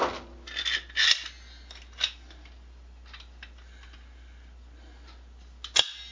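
A locking welding clamp and other metal hand tools being handled: several sharp metallic clicks and clacks, with the loudest snap about two-thirds of the way through followed by a brief metallic ring.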